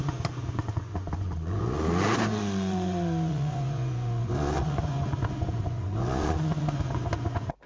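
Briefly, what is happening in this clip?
Renault Mégane RS 275 Trophy's turbocharged four-cylinder, through its Akrapovic exhaust in RS mode, revved hard over and over while standing still.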